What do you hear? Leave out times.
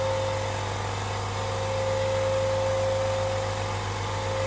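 SIP QT100/10 low-noise air compressor running and filling its tank.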